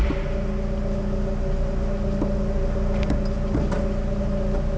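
Lotus Elise 240's supercharged 1.8-litre Toyota four-cylinder idling steadily, with a few light clicks.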